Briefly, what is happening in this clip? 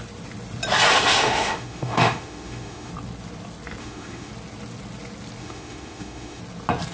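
Wooden spoon scooping rice-and-ground-beef filling out of a frying pan and into bell peppers.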